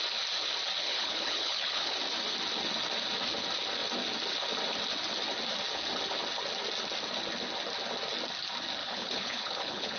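A teler pitha, a Bengali oil-fried cake of rice-flour batter, sizzling and bubbling in hot oil in a wok. It is a steady, even hiss that slowly dies down as the cake browns.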